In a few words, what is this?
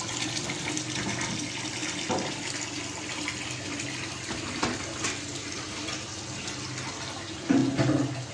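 running water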